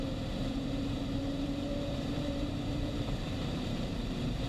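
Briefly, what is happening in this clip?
Car engine at full track speed, heard from inside the cabin.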